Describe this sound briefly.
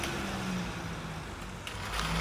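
Remote-control toy car driving over rough concrete: a steady motor hum with gritty wheel noise.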